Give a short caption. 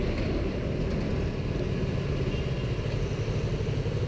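Yamaha YZF-R3's parallel-twin engine running under way in traffic, its note rising and falling as the revs change, over steady road and wind noise.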